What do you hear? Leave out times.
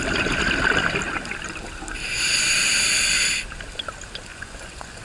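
Scuba diver breathing through a regulator at depth: a steady hiss from the demand valve on each inhale, and a rush of bubbles from the exhaust on each exhale.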